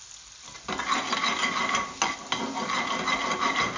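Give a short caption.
Chopped garlic sizzling in hot oil in a metal pan.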